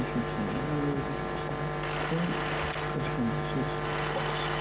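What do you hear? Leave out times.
Steady electrical mains hum, a buzz with many overtones, with faint murmured talk over it.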